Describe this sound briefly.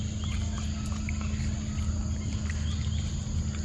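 Macaque eating ripe mango, chewing and smacking on the soft flesh: faint scattered clicks and smacks over a steady low hum.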